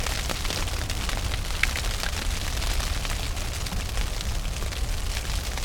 Soundscapes > Nature
Hail and Snow on Tent
This is a recording of a snowstorm from within a tent at base camp on Toubkal, Morocco. The equipment used was a pair of Primo EM272s slung from the washing line just below the ceiling of the tent and recorded into a Zoom F3. Recording made 13th - 14th May, around midnight. The intensity of the storm ebbs and flows with greatest intensity near the start. Other sounds heard are the wind flapping the walls of the tent and the roar of the nearby river in the Mizane Valley (Oued Rheraya). Voices heard are some noisy Lithuanians in a neighbouring camp. There are also occasional voices speaking Arabic. This was recorded during the night so I'm afraid I fell asleep during the recording and some of that is heard - I don't snore though. The picture shown is from the tent earlier in the day before the snowing started.
snow, weather, snowstorm, hailstones, campsite, tent